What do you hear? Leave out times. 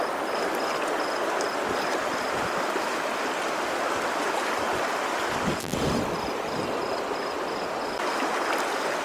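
River water rushing steadily.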